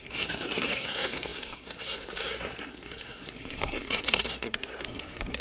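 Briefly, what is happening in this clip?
Skis sliding and scraping over snow in uneven swells of rough hiss.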